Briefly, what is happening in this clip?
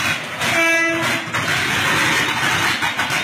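Horn of an approaching Mumbai suburban EMU local train.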